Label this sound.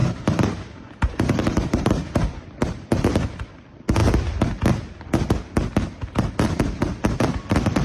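fireworks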